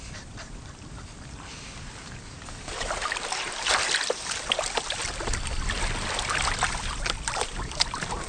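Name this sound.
wind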